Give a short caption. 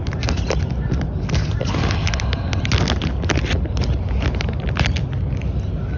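Crinkling of a small plastic seed bag and rustling of loose compost as hands work in it.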